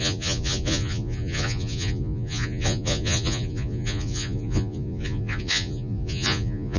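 Plastic bubble wrap crinkling and crackling as it is handled and pressed flat onto paper, a quick irregular crackle. Two sharper clicks come a little after the middle.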